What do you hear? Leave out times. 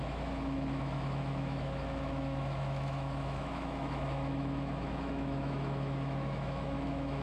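John Deere 648R stand-on commercial mower running steadily with its cutting deck engaged.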